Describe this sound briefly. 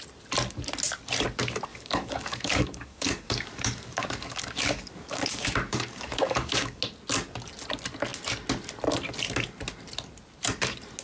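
Hands pressing and kneading glossy green slime, with trapped air popping in rapid, crackly clicks.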